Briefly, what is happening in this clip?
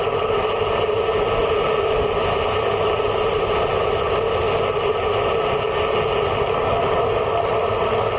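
Steady, loud wind rush over a handlebar-mounted camera's microphone on a road bike riding at speed, mixed with road noise.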